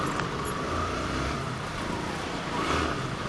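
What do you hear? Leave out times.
Motorcycle riding through busy street traffic: its own engine running at a steady level among the engines of passing motorcycles, motorcycle tricycles and jeepneys.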